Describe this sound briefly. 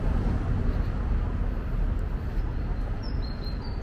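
Steady rumble of passing city street traffic.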